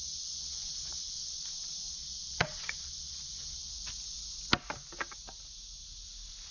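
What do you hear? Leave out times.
A steady high chorus of crickets, over which firewood is chopped: about a dozen sharp chopping strikes at irregular intervals.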